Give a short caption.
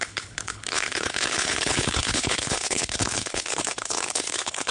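Quail-egg firecracker (petasan telur puyuh) going off inside a stoppered plastic bottle.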